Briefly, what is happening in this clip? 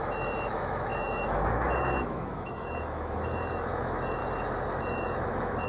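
Moxy MT40 articulated dump truck's diesel engine running.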